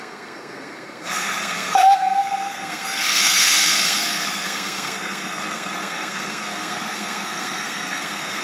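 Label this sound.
steam locomotive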